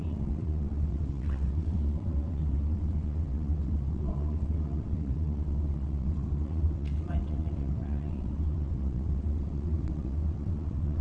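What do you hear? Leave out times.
A steady low rumble of room noise in a large function room, with faint murmured voices now and then.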